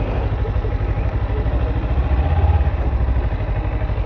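Kawasaki Ninja 300's parallel-twin engine running steadily at low revs as the bike rolls slowly, with a slight rise in revs about two and a half seconds in.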